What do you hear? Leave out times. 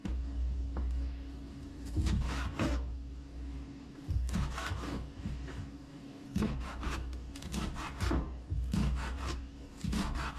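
Chef's knife slicing a yellow bell pepper into strips on a wooden cutting board.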